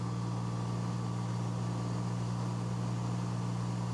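Steady, unbroken drone of an aircraft engine carrying the aerial camera.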